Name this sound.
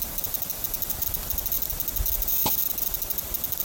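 microphone noise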